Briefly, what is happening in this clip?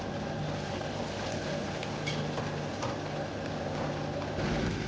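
Restaurant wok range running steadily, its gas burner and blower giving a low hum and rumble, with food frying in hot oil in the wok and a few light clicks of a metal ladle against the wok.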